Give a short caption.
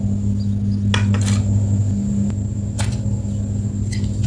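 Scattered sharp clicks and light taps of small hard parts being handled.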